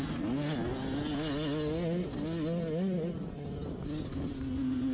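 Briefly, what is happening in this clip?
Yamaha motocross bike engine revving hard on a dirt track, its pitch rising and falling again and again as the throttle opens and closes.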